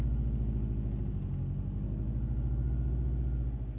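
Turbocharged engine of an all-wheel-drive Mazda Miata running steadily under way, heard from inside the stripped, roll-caged cabin as a low, even hum.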